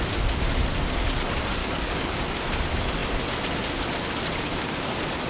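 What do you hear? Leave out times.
Slurry desanding plant running: a steady rushing hiss like pouring water from the slurry on its vibrating screens.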